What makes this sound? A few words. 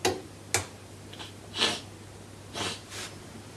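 clicks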